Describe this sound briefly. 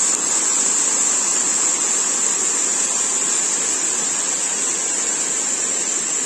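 Muddy, flood-swollen mountain stream rushing steadily and pouring over a low concrete weir, an even, continuous roar of water.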